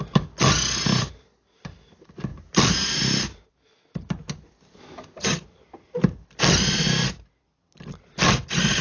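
Cordless drill-driver with a socket spinning bolts out of a Rover K-series cylinder head, run in short bursts: four main runs of its motor whine, each under a second, with brief blips and pauses between.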